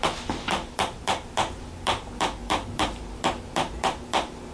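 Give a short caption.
Small mallet tapping a metal chiropractic adjusting instrument held against the back of the neck.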